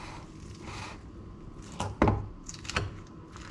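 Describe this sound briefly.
A fork clinking and scraping against a stainless steel bowl while a salad is tossed, with soft rustling of leaves between the clinks.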